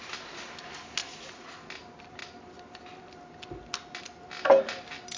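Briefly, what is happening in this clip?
Small metal clicks and clinks of a hand can opener being reassembled, a screwdriver driving the screw back into its gear and cutting-wheel mechanism.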